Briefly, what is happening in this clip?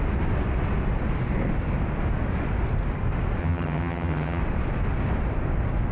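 Steady rush of wind and motor noise on a camcorder carried aboard a radio-controlled model airplane in flight.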